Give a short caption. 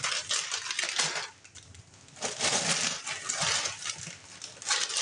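Groceries being unpacked on a kitchen counter.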